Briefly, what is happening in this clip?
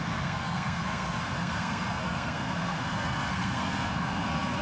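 Boeing 737-800's two CFM56-7B turbofan engines running at taxi power as the jet rolls past: a steady jet whine over a deep hum.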